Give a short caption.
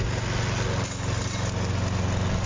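Craftsman all-wheel-drive push mower with a Briggs & Stratton QPT engine running steadily while it mows grass and dry leaves.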